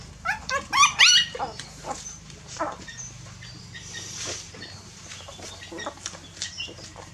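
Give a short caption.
Young puppies nursing from their mother: many short suckling smacks and clicks throughout.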